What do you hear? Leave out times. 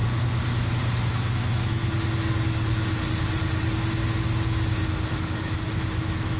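SM42 6Dg/B diesel locomotive's engine running steadily, heard in the cab.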